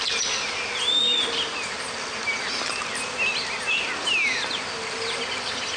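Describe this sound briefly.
Birds calling.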